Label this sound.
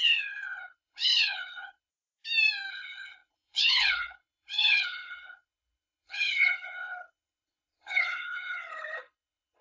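cat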